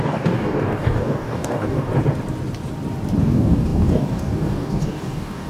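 Steady rain with rolling thunder, the thunder swelling to its loudest about three seconds in.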